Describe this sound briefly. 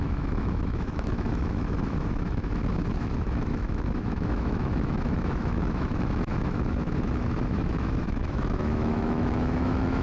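Aprilia Tuono V4 Factory's V4 engine accelerating.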